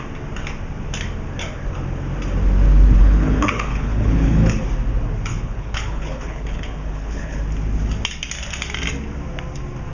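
A plastic cup clattering and skidding on a tile floor as a beagle puppy pushes and bats it about, giving irregular light clicks and knocks, with a quick run of clatters about eight seconds in. A louder low rumble comes around three seconds in.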